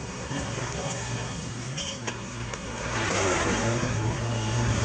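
A vehicle engine runs steadily in the background, its hum and noise growing louder about three seconds in. A few faint clicks come as bolts are set into a motorcycle engine's side cover by hand.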